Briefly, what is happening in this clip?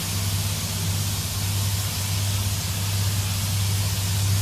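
Air-fed paint spray gun hissing steadily as it lays on 2K clearcoat.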